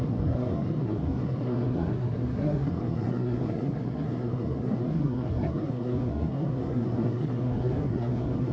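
Steady engine and airflow noise inside the cabin of an Embraer ERJ-135 regional jet in the climb after take-off, its two rear-mounted Rolls-Royce AE 3007 turbofans giving an even, low rumble.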